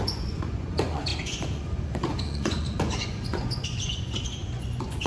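Tennis rackets hitting the ball back and forth in a doubles rally on a hard court: a string of sharp pops with ball bounces between them. The loudest hits come about half a second in and near the end.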